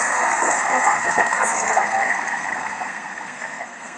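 Outdoor location sound from a video clip played back from an editing timeline: a steady wash of ambient noise that starts suddenly and fades down over the last second or so.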